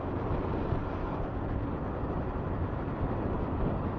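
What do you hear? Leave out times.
Suzuki 1200 Bandit's inline-four engine running at a steady cruise on the road, under steady wind rush on the microphone.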